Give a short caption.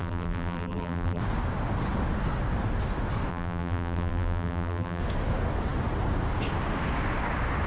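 Steady city traffic and road rumble heard from a car driving through Manhattan streets.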